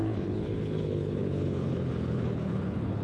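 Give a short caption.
Pit bike's single-cylinder engine heard from on board, revving up and dropping back again and again as the bike accelerates out of corners and slows into them.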